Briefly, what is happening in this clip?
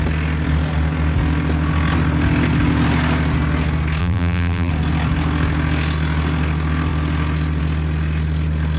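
A 4-inch three-point PTO wood chipper running off an LS MT122 sub-compact tractor's 22 hp diesel engine: a steady engine and chipper drone, with a rough rush that swells and eases as branches are fed in and chipped.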